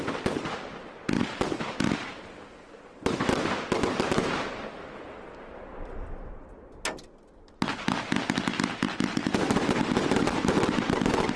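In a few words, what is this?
fireworks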